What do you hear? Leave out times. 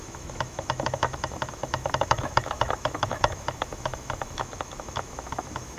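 Honeybees buzzing around an opened hive, a few flying close past with a rising and falling pitch, over a dense crackle of small clicks. Four sharp knocks come at intervals as wooden hive covers are taken off and set down.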